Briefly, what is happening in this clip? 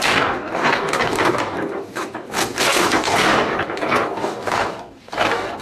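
Thin plastic backlight reflector sheet of an LCD TV being lifted and folded back by hand, crinkling and rustling in repeated irregular bursts.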